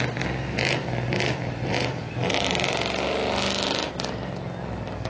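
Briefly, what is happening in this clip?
Engine of a monster-truck school bus running loud with its pitch shifting up and down in steps.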